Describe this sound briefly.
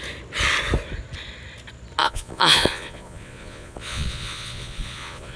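A person's breathy vocal sounds.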